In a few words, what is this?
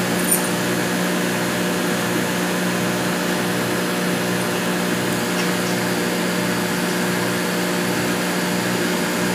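electrical hum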